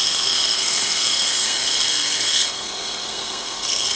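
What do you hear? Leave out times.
A belt grinder grinding a small steel knife part against its abrasive belt.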